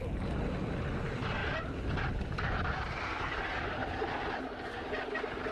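Wind rushing over the microphone and knobby tyres rolling over a dry dirt and gravel trail as a mountain bike descends at speed, with knocks and rattles from the bike over bumps.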